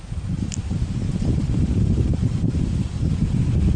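Wind buffeting the microphone, a low rumble that builds about a second in, with one brief high tick near the start.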